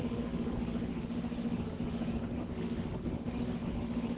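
Engine of a motorised wooden river ferry boat running steadily under way, a constant drone with steady hum over wind and water noise.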